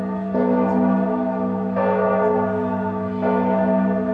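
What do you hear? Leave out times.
Church bells ringing.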